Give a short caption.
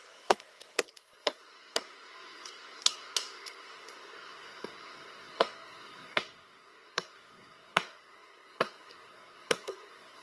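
Hammering on a wooden pole frame.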